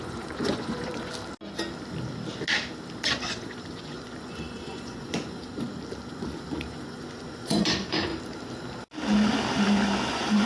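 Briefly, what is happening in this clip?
Cooking pot sounds: irregular clinks and knocks of a utensil against a pot.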